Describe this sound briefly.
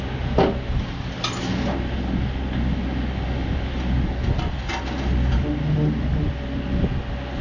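Volvo ECR50 mini-excavator's diesel engine running steadily as the hydraulics work the boom and bucket.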